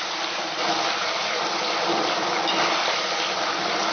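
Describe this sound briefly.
Raw banana slices deep-frying in hot sunflower oil in an iron kadai, the oil sizzling and foaming hard because salt water has just been added, while a perforated metal ladle stirs the chips.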